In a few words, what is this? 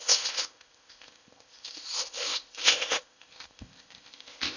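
onion cutting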